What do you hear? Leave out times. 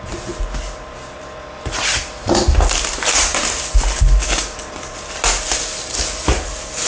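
Cardboard trading-card hobby boxes handled and opened on a table.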